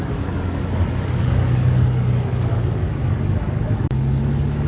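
BMW car engines and exhausts running as the cars drive past, a steady low drone. The engine note changes abruptly about three and a half seconds in as a different car is heard.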